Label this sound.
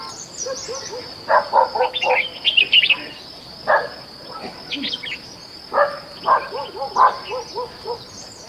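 birds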